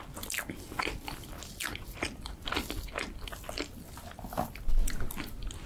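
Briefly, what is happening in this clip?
Close-miked eating of chocolate cake: chewing, biting and small crunches, with a wooden spoon scooping into the cake.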